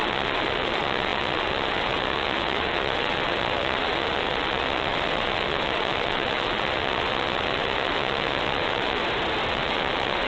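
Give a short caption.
Steady, loud rushing road and wind noise of a car driving along at speed, heard from inside the car.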